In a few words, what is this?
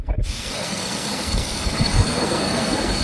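vacuum cleaner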